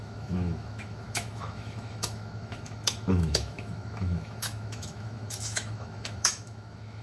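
Close-up mouth sounds of eating chicken feet: wet lip smacks and sucking clicks scattered throughout, with three short, low hummed sounds around a half, three and four seconds in. A steady low hum underneath.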